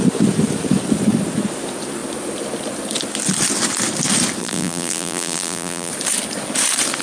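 Dry leaves and brush crackling and crunching in irregular sharp bursts from about halfway through, with a few low, dull bumps near the start.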